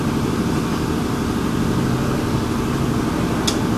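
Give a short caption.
Steady low background hum of room and equipment noise, with a few faint isolated clicks scattered through it.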